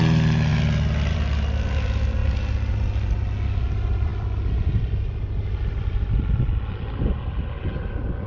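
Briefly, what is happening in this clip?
1959 Cessna 172 single-engine propeller plane flying low past.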